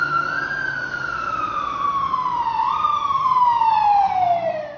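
Fire engine siren wailing, its pitch falling slowly with a brief rise about three seconds in, then dying away near the end.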